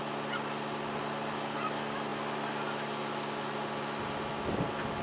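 Farm machinery engine idling with a steady hum that breaks up about four seconds in, with a few short high-pitched calls or squeaks over it.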